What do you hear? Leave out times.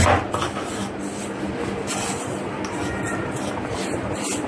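Steel spatula stirring semolina into boiling jaggery syrup in a steel pan: a steady scraping and rubbing against the pan.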